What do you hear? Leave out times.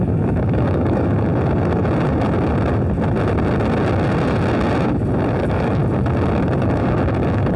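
Steady, loud rumble of a fishing boat's engine, with wind buffeting the microphone.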